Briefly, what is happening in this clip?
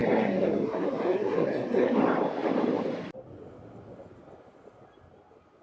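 Jet airliner passing low overhead.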